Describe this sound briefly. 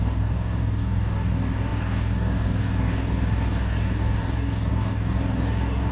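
Engine of a tracked Argo Frontier 8x8 amphibious ATV running steadily as it drives along a snowy trail, a constant low drone with no changes in speed.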